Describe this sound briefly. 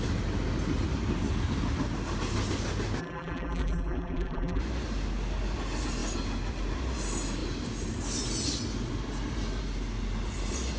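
Double-stack intermodal freight cars rolling past: a steady rumble of steel wheels on rail.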